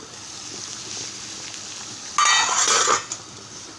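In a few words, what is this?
pot lid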